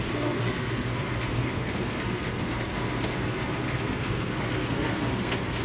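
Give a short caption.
Steady hum and whir of barn ventilation fans, with heifers moving through a wet concrete pen.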